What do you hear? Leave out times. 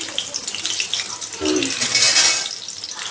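Ivy gourds and curry leaves sizzling and crackling in hot oil in an aluminium kadai.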